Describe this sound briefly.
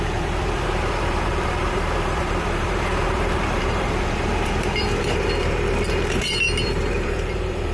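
Diesel engine of a tracked logging machine running steadily.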